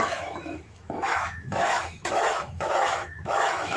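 Metal spoon stirring a thick vegetable and tomato mash in a pot, scraping the pot in regular strokes about twice a second.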